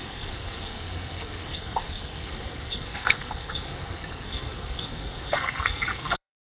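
White-tailed deer wading in a shallow, leaf-covered pond: a few soft splashes and steps in the water, most of them close together near the end, over a steady hiss from the trail camera's microphone. A faint high chirp repeats about twice a second, and the sound cuts off abruptly near the end.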